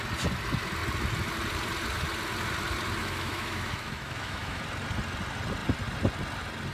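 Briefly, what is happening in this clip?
Steady low rumble of a vehicle engine idling, even throughout, with a few faint clicks.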